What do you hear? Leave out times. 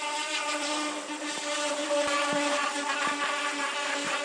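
Pressure washer running steadily with a constant pitched hum, its water jet hissing as it blasts loosened paint and rust residue off bare car-body sheet metal.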